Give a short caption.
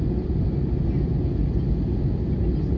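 Steady low roar inside a jet airliner's cabin: engine noise and rushing airflow on the descent to landing, even and unbroken.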